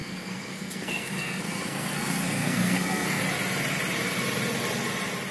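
A motor vehicle engine running steadily with a low hum, swelling louder about halfway through.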